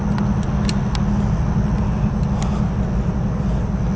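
Low, steady rumble of a CSX intermodal freight train rolling away down the track, with a few faint clicks.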